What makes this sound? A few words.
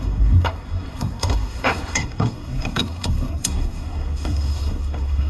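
wrench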